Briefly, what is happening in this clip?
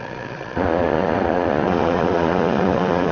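Riello RDB kerosene oil burner's fan running steadily through its pre-purge.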